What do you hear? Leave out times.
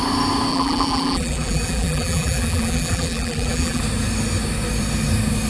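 CAT D7R crawler dozer's diesel engine running steadily as the machine crawls toward the listener, growing a little louder as it nears, with a steady high-pitched whine over it.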